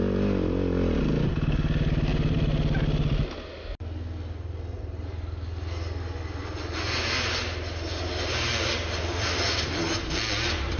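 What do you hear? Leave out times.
Enduro dirt bike engine revving hard and unevenly, its pitch rising and falling with the throttle.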